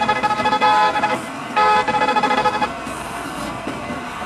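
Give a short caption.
Vehicle horn sounding in two long blasts.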